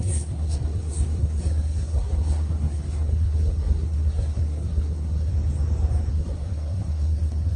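Steady low rumble of a distant, slow-moving freight train approaching the crossing.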